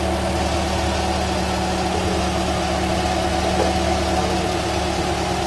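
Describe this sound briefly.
Toyota Grande's engine idling steadily, with an even, unchanging hum.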